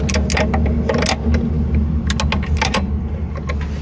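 Ratchet wrench clicking in short, irregular runs of sharp metal clicks as a nut is tightened on a tractor's auxiliary hydraulic pump, over a steady low hum.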